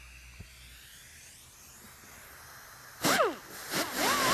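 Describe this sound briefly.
A faint steady hiss.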